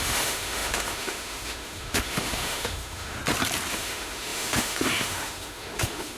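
Short-handled, broad-bladed hoe chopping into dry soil and straw: six sharp strikes, a little over a second apart.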